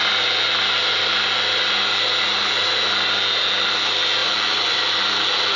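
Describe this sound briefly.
Small electric grain grinder running steadily as it grinds grain fed from a steel pot hopper, its motor giving a steady high whine.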